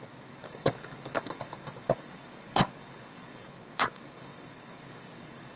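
Computer keyboard keystrokes: about seven separate clicks spread over four seconds as a terminal command is typed and entered.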